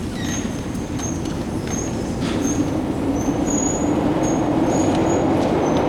Sound effects > Other mechanisms, engines, machines
Notting Hill Wooden Escalator
Recorded in 1989ish of the Nottinghill wooden escalator for the TFL that now no longer exists. A rare sound indeed to have.